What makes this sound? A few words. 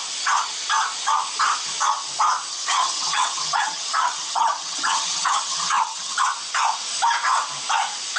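dog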